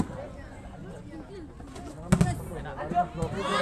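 A single sharp slap of a volleyball struck by hand, about two seconds in, then the voices of players and spectators.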